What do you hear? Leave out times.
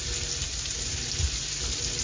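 Salmon fillets sizzling in garlic butter on an indoor electric grill: a steady hiss with scattered small pops and crackles.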